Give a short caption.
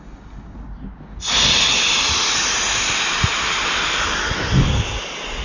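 Air rushing out of a Duotone wingfoil wing's inflated leading-edge bladder through its opened deflate valve.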